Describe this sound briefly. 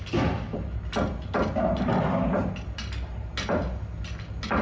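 English pool balls clacking and knocking together as they are taken from the table's ball-return tray and racked: a string of sharp clicks with a few longer clattering bursts.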